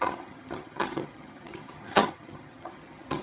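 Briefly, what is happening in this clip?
Food being put back onto the shelves of an open refrigerator: a string of irregular light knocks and clacks of fruit and containers set down on the shelves.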